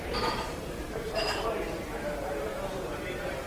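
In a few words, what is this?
billiard ball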